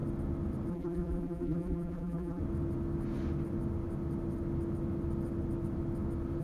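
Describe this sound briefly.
Electric passenger train running, heard from inside the driver's cab.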